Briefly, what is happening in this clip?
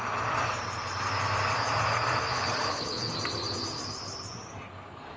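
Ten-wheeled Ashok Leyland tipper truck running, heard inside the cab: a steady low engine hum under loud mechanical noise.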